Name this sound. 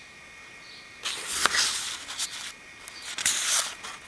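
paper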